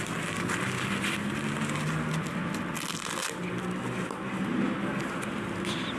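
Plastic-backed disposable diaper crinkling as it is handled and fastened, with a short tearing rip about halfway through as its tape tab is pulled open. A steady low hum runs underneath.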